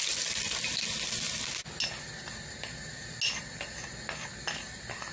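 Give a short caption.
Pork pieces sizzling as they are scraped out of a hot frying pan with a spatula.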